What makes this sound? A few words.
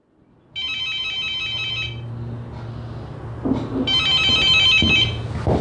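telephone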